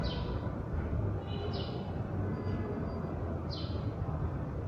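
A bird calling outdoors: three short, high, falling chirps about two seconds apart, over steady low background noise.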